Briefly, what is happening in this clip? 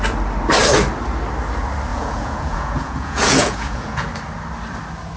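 Footsteps and movement on a debris-strewn floor.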